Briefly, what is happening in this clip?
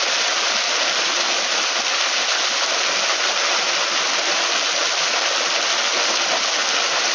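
Garden waterfall: water falling in a thin curtain off a rock ledge and splashing onto rocks and the pool below, a steady, even rush with little deep rumble.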